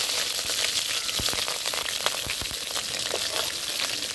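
Curry leaves sizzling in hot gingelly (sesame) oil in a kadai, a steady frying hiss with scattered crackles.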